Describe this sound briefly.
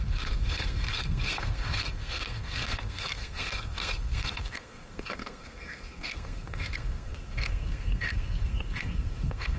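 A small hand shovel stabs and scrapes into dry, packed soil while digging out a narrow fire hole.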